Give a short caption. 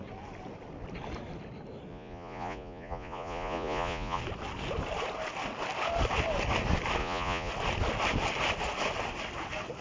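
A plastic mesh sifting basket is shaken back and forth in shallow water, sifting sand and gravel, with water sloshing and splashing through the mesh in quick rhythmic strokes.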